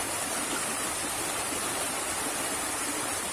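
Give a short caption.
Steady rush of a fast, muddy river pouring over a small riffle of rocks. The water noise is unbroken.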